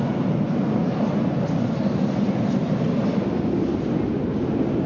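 Steady low rumble of underground metro machinery, even throughout, with no distinct knocks or announcements standing out.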